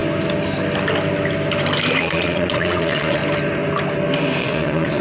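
Sea water splashing and lapping against the side of a boat, with a cluster of small splashes about two seconds in, over the steady hum of an idling boat engine.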